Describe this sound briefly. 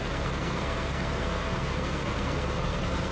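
Helicopter in flight heard from inside its cabin: a steady drone of engine and rotor, with a thin steady tone above it.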